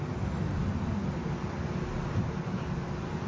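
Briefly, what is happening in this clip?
Cabin noise inside a moving Siemens S70 streetcar: a steady low rumble of the car running on its rails.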